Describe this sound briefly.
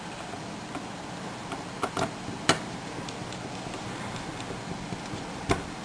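Small sharp clicks of a precision screwdriver working tiny screws into a Zen Vision:M's circuit board and metal frame, about six at irregular intervals, over a steady background hiss.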